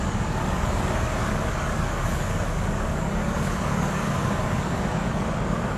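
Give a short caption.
Engines of motorcycles and cars idling in a stalled city traffic jam: a steady low rumble with no sharp events.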